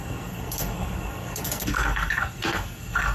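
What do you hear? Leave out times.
Computer keyboard typing, quick irregular key clicks.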